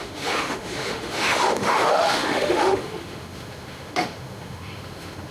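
Slotted metal spatula scraping and stirring thick chana daal halwa around a metal pot, a run of scraping strokes for about three seconds. A single sharp click about three and a half seconds in.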